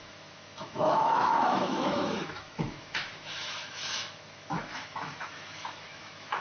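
A large clear acrylic sewing ruler slid across cotton fabric and a cutting mat, a rubbing swish about half a second in that lasts about a second and a half. Several light clicks and taps follow as the ruler and a tape measure are set down and picked up.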